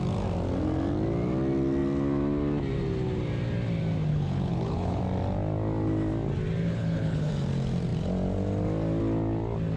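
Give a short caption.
Pit bike engine heard onboard at race pace, revving up hard on each short straight and dropping off into each corner, again and again, over a steady low wind rush.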